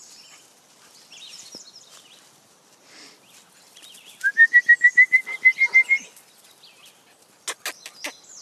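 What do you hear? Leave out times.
Trilling animal calls in the open.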